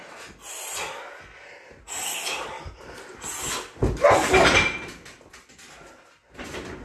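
A person moving about close to the microphone, breathing hard after heavy-bag work, with a run of short breaths and rustles. A loud thump and rustle come about halfway through.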